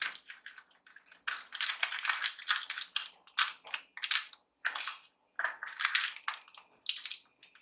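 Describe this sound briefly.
Hands opening a small cardboard box: flaps pulled open and torn.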